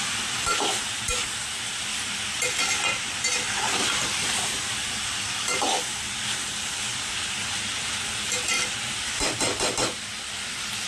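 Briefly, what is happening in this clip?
Boneless chicken, onion, capsicum and carrot sizzling in an aluminium pot while a steel spoon stirs and turns them, scraping and knocking against the pot in scattered clicks. The chicken is giving off its juices, and the vegetables cook in them.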